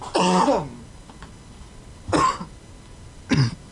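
A man coughing and clearing his throat in three spells. The first, about a third of a second in, is the longest; two short ones follow, the last near the end.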